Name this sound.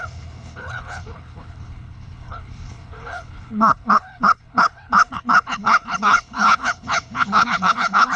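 goose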